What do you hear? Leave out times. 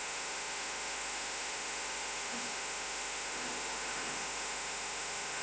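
Steady electrical buzz and hiss from the sound system.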